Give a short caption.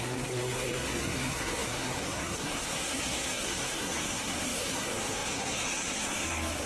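Handheld kitchen blowtorch flame running steadily, browning and charring the grated quick-melt cheese on top of a pasta bake.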